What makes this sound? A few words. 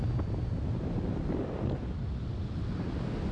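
paramotor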